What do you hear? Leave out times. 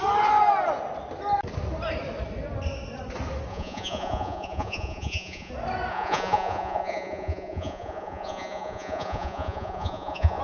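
Badminton doubles rally in a large hall: repeated sharp hits of rackets on the shuttlecock and players' shoes squeaking and thudding on the wooden court, with voices echoing in the hall.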